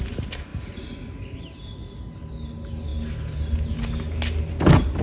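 Footsteps on pavement, then a single sharp clunk near the end as the rear door of a Fiat Fastback Abarth is unlatched and opened.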